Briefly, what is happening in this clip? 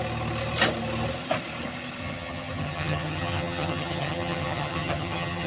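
JCB 3DX backhoe loader's diesel engine running steadily as the rear backhoe arm works, its pitch swelling and sagging slightly with load, with a few short sharp knocks.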